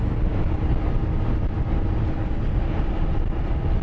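Motorcycle riding at a steady speed: engine hum held steady under loud wind rush on the bike-mounted microphone.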